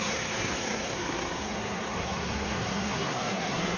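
Engine of an SUV running as it drives slowly past close by, with a small motorbike engine approaching; the engine note grows stronger about one and a half seconds in.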